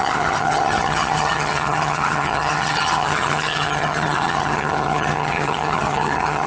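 Stainless steel disk mill running, grinding grain into flour, with a loud, even, unbroken mechanical noise and a steady tone over it.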